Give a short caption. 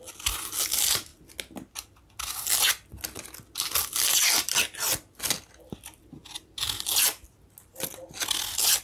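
Dry, papery skins of yellow onions being peeled and torn off by hand and with a knife, close to the microphone: irregular crackling tears with short pauses between them.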